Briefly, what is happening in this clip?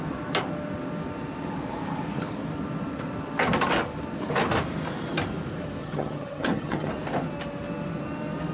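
JCB 3DX backhoe loader's diesel engine running steadily under hydraulic load while the backhoe digs earth.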